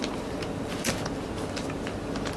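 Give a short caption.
Small clicks and taps of a metal pick working against the opened iPad 2's housing and loose internal parts, scattered and irregular.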